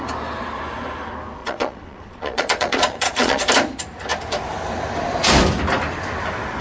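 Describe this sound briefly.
Quick metallic clicks and clanks as a car's wheel strap is worked and tightened on a car-transporter's steel deck.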